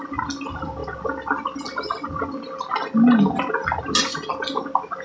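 Fish and pechay broth boiling in a pot, bubbling and popping irregularly. A short low hum sounds a little past the middle.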